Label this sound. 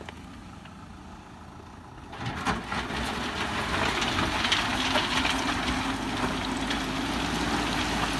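backhoe loader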